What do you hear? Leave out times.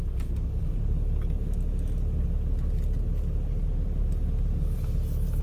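Car driving along a rutted dirt track, heard from inside the cabin: an uneven low rumble with scattered rattles and clicks as it goes over the bumps.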